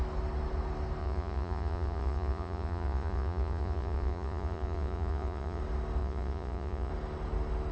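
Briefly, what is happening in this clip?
Vaillant aroTHERM Plus heat pump outdoor unit humming steadily in its defrost cycle, several steady tones over a low rumble, as frost melts off its coil.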